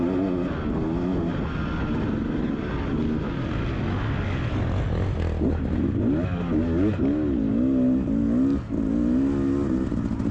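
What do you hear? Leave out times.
Off-road motorcycle engine being ridden, its pitch rising and falling again and again as the throttle is opened and closed.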